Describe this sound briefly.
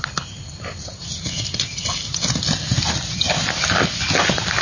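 Two dogs at play in grass.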